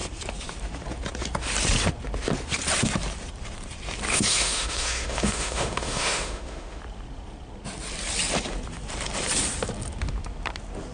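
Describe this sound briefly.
Old cardboard LP record jackets being flipped through by hand, each one sliding and scraping against the next: a quick series of dry rasps.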